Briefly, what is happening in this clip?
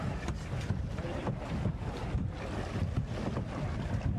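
Wind buffeting the microphone, a loud steady rush that surges and dips irregularly, over seawater sloshing against a boat's hull.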